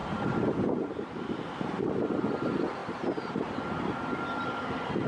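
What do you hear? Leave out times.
Steady rumble of road traffic mixed with wind gusting on the microphone.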